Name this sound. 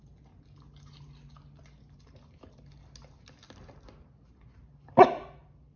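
dog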